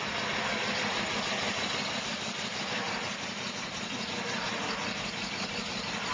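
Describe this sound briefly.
A 1964 Chevy pickup's engine running as the truck drives up the road towards the listener and pulls up close. It grows louder as the truck nears, with a couple of brief swells early on.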